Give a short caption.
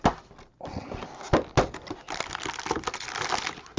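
Cardboard card box being opened by hand and its plastic-wrapped packs lifted out: irregular crinkling and crackling with sharp little snaps and taps.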